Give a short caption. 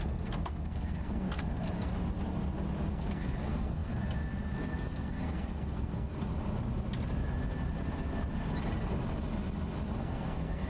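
Subaru Impreza GC8 rally car at full effort on a gravel stage, heard from inside the cabin: the engine rises in pitch again and again as it pulls through the gears. Loose gravel clatters against the underside throughout.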